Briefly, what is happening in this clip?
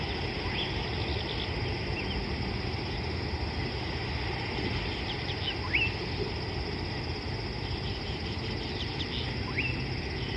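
Steady, high-pitched drone of an insect chorus, with many short bird chirps scattered through it and a few louder, sharper bird calls.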